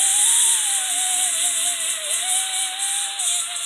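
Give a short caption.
Die grinder grinding rust off the steel deck of a brush-hog mower, its whine wavering in pitch as it bites into the metal.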